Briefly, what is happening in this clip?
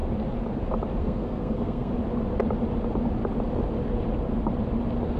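Heavy waterfall pouring onto a rappeller and his helmet camera: a loud, steady rush of falling water with many small clicks of spray and drops striking the camera housing, over a faint steady hum.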